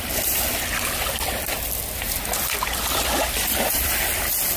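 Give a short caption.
Calm water lapping gently at a sandy shoreline.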